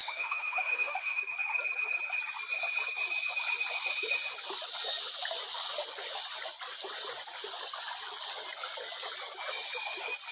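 Rainforest frogs calling: a short high call repeats about three times a second, over a dense chorus of other calls. A steady high trill runs alongside and stops a little before halfway.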